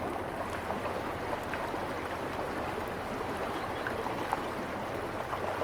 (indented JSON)
{
  "title": "TaoMi River, 桃米里, Puli Township - Stream",
  "date": "2016-04-20 11:03:00",
  "description": "Stream, Bird sounds\nZoom H2n MS+XY",
  "latitude": "23.94",
  "longitude": "120.92",
  "altitude": "474",
  "timezone": "Asia/Taipei"
}